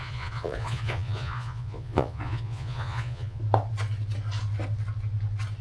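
Light clicks and knocks of gloved hands handling metal parts at a welding turntable, two sharper clicks about two and nearly three and a half seconds in, over a steady low hum.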